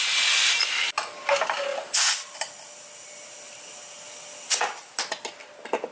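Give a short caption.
Water poured from plastic bottles over a rubber tire, splashing onto the tire and the concrete floor.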